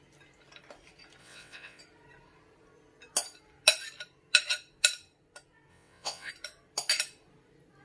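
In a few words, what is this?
glass bowl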